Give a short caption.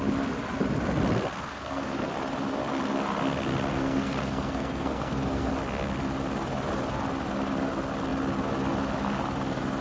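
Helicopter running loudly and steadily, its rotor beating in a continuous pitched drone.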